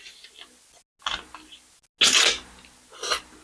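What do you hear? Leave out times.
Close-up eating sounds of boiled chicken being bitten and chewed.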